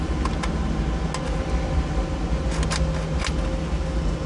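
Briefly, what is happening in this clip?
Scattered small metallic clicks and taps as a hex key works the bolts of the pedal floor board and a metal pedal bracket is handled.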